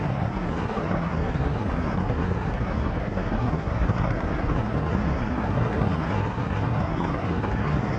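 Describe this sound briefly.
Small high-wing, fixed-gear light airplane in level flight: a steady mix of engine drone and rushing air, heaviest in the low end and unchanging throughout.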